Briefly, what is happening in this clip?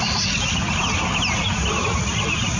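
Outdoor birdsong.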